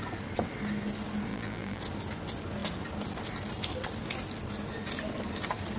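Fingers mixing rice into a thick fish curry gravy on a plate: soft, wet, sticky squishing with many short clicks, over a faint steady hum.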